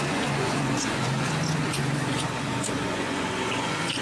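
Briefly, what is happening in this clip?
A steady low mechanical hum, like a running engine or traffic, with about six short sharp clicks and crackles scattered through it.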